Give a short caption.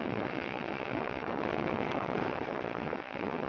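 Boeing 777's jet engines running hard during the landing rollout, with reverse thrust blowing up dust.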